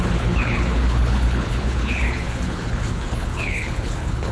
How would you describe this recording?
two traffic signs giving acoustic signals in matsumoto city - traffic and passenger passing by, international city scapes - social ambiences and topographic field recordings